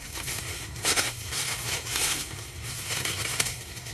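Clear plastic bag crinkling in the hands, in faint irregular rustles that are a little louder about a second in and again near the end, as an item is pulled out of it.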